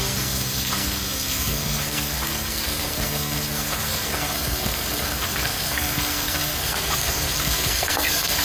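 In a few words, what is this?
frying oil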